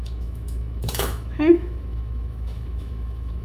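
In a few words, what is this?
scissors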